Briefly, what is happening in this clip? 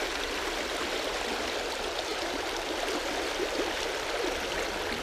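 Small rocky trout creek running fast over a shallow gravel riffle: a steady wash of water noise with small gurgles through it.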